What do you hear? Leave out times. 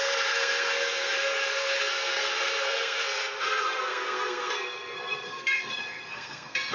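Pere Marquette 1225, a 2-8-4 Berkshire steam locomotive, blowing its steam whistle in several long blasts as it approaches.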